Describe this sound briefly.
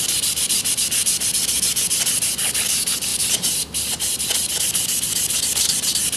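Sandpaper rubbed briskly back and forth over the steel blade face of a Victorinox chef's knife, polishing out sharpening scratches: a steady scratchy hiss.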